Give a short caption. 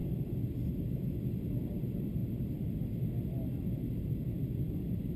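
Steady low rumble of cabin noise inside a Boeing 737-800 on its descent to land. It is a mix of the CFM56-7B turbofan engines and airflow over the fuselage, heard from a window seat over the wing.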